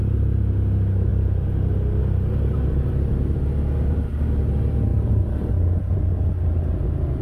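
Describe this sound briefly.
Quad ATV engines running over sand dunes, a steady low rumble whose pitch rises and falls with the throttle.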